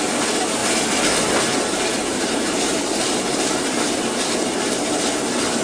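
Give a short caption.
LNER Class A4 steam locomotive running at speed, heard from close beside its wheels and casing: a steady rush and rumble of wheels on rail.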